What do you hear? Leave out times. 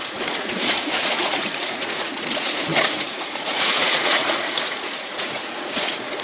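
Seawater sloshing and a plastic bag crinkling as a sea cucumber is turned over inside the bag, with many small crackling ticks.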